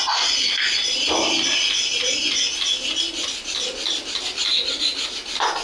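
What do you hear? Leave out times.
A stick of white sandalwood rubbed back and forth on a wet grinding stone, a steady rasping scrape in even strokes, grinding sandalwood paste for puja.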